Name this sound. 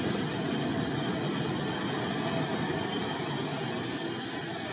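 steam train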